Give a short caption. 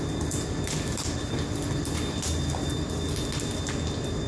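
Blue glitter slime made from clear glue, still a little sticky, being kneaded and squeezed by hand.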